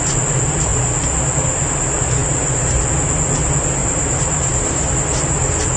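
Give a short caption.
Crickets trilling steadily at a high pitch, over a low, even background hum.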